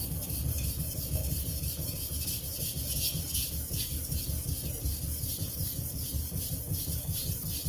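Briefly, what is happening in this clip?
A VG10 steel kitchen knife blade being stroked back and forth on an Arashiyama 6000-grit finishing water stone: a steady, even rasping rub in quick, regular strokes.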